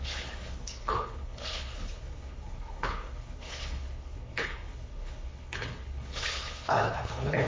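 Ice pick chipping ice in a metal pot: about six sharp knocks at uneven intervals, the loudest near the end.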